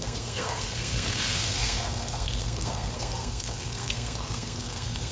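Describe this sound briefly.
A knob of butter melting and sizzling in hot oil in a non-stick frying pan: a steady hiss with small crackles as it foams, over a steady low hum.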